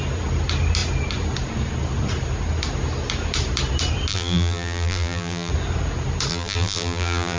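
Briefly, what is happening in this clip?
Irregular small sharp clicks and ticks from the metal parts of a partly disassembled Yashica ML 50mm f1.4 lens being handled, over a faint steady low hum.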